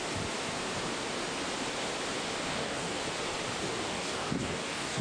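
Steady, loud rushing of hurricane wind and driving rain, heard from inside a truck that is being rocked by the gusts.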